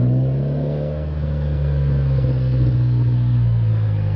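Mitsubishi Lancer Ralliart's turbocharged 4B11T four-cylinder running at low revs through its exhaust. The engine note drops slightly in the first second or so, then holds steady.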